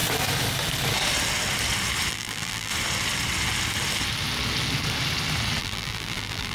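Meat sizzling in a pan over a campfire: a steady frying hiss with a few small clicks.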